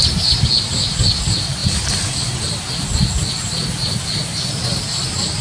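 Insects chirping in a steady train of evenly spaced, high-pitched pulses, about three to four a second, over a low rumble.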